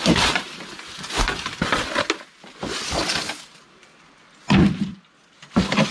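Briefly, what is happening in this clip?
Bamboo being chopped and worked by hand: irregular cracks, knocks and rustling.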